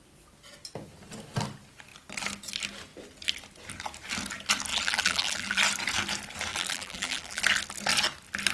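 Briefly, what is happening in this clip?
Hands mixing wet slime with glitter and beads in a glass dish: squishing and crackling. A few separate sharp sounds come first.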